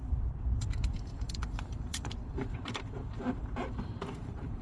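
Small scattered clicks and light rattles of mounting screws and hardware being handled, with creaks from the flexible plastic mud flap as it is held and pressed against the wheel arch, over a low steady rumble.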